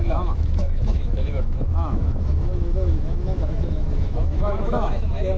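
Steady low rumble of a bus engine heard from inside the cabin, under the raised voices of people talking over it.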